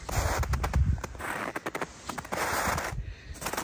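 Footsteps crunching in deep snow: a run of soft, irregular crunches.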